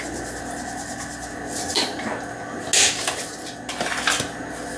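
A few short, sharp clicks and knocks from a small glass jar of dried herbs being handled over a stainless steel bowl and counter, the loudest about three seconds in.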